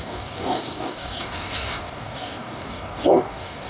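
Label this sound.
dog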